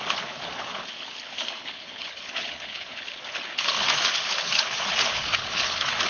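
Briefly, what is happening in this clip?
Hand-cranked roller ice cream drum turning as liquid mix is ladled onto its frozen surface, giving a steady, crackling, rain-like hiss.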